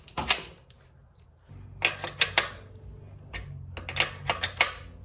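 Sharp metallic clicks and clinks, in three short clusters, as a steel combination wrench works the axle nuts on an e-bike's rear hub-motor wheel.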